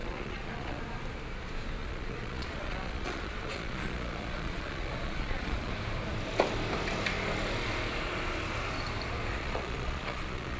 In front of the supermarket, Traffic Sound